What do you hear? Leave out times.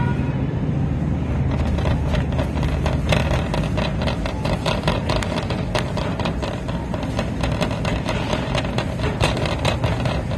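Wire shopping cart rolling over a tiled floor, its wheels and basket rattling in a dense, irregular clatter of clicks.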